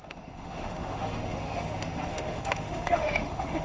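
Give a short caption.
Steady wind and road noise from a bicycle ride, picked up by a camera riding along.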